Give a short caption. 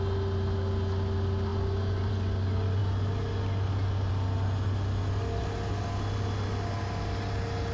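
Crane engine running while a sailboat hangs from its cables.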